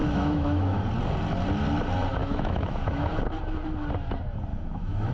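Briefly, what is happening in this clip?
Engines of several demolition derby vans running at once, revving up and down with overlapping pitches that rise and fall, and frequent knocks and bangs.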